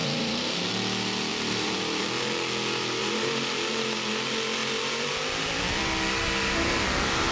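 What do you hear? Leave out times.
Supercharged engine of a modified two-wheel-drive pulling truck revving up from idle and running at full throttle as it drags the weight-transfer sled.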